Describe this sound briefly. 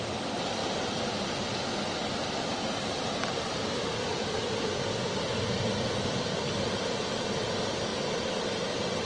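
Small forest brook flowing steadily.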